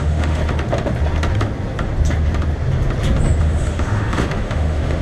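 Rain drops striking the camera's cover in irregular sharp ticks, with wind buffeting the microphone in low rumbling surges. Two brief high chirps sound about three and a half seconds in.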